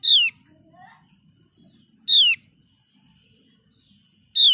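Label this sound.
bird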